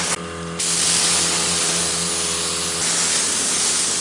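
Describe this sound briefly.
Steady hiss of air with a low hum underneath.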